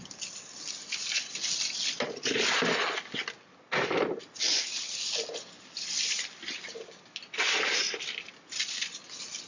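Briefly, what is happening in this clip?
Potting soil and a plant being handled by hand while planting into a container: irregular bursts of rustling and scraping as soil is scooped, pushed around the roots and pressed down, with leaves brushing.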